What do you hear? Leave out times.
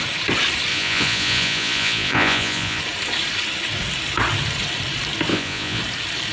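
Ground beef sizzling as it browns in two pans, with wooden spoons stirring and knocking against the pans.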